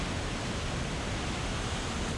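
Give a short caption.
Steady, even roar of rushing water from Vernal Fall and the Merced River cascading below it.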